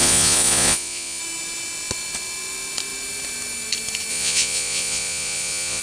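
Die grinder with a cutting wheel cutting sheet steel: a loud, high-pitched cutting noise that stops abruptly about half a second in. After that there are only faint steady tones and a few light clicks.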